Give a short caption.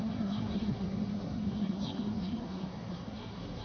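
Small birds chirping: short, falling chirps come again and again at irregular intervals.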